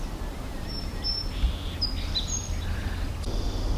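A few short, high chirps from small birds over a steady low outdoor rumble.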